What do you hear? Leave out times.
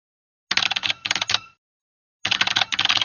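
Typing on a computer keyboard.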